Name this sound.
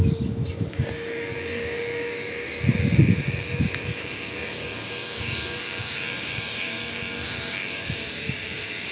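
hair clippers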